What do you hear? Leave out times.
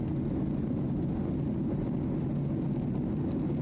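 Steady, loud cabin noise of an airliner in flight: a deep, even drone of the engines and rushing air, heard from inside the passenger cabin.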